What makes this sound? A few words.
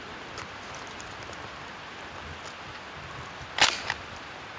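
shotgun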